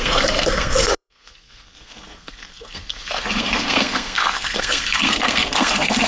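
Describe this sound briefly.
Water running from a plastic pipe into a clay water pot, getting louder as the pot fills. After a sudden break.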